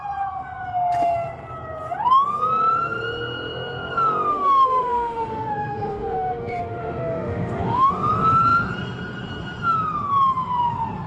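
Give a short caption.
Police car siren on a slow wail.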